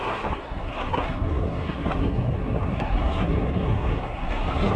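Wind rumbling on the microphone over small sea waves lapping and washing in shallow water.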